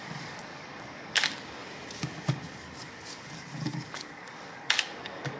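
Scattered sharp clicks and soft taps of a Phillips screwdriver backing screws out of an Acer Spin 3 laptop's bottom cover and the loose screws being handled, with the sharpest clicks about a second in and again about four and a half seconds in.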